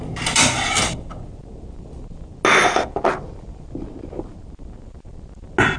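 A metal spoon clinking and scraping against a glass bowl while eating, a few separate knocks and scrapes, the loudest about two and a half seconds in.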